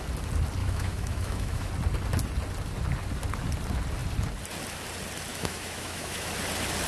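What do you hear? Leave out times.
Steady rain and muddy rainwater running down an asphalt road.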